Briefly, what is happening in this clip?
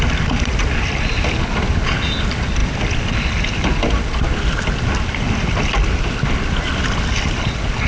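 Kayak paddle strokes splashing and water dripping off the double-bladed paddle, over a steady wind rumble on the microphone.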